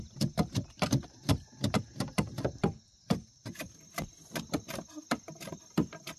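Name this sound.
knocks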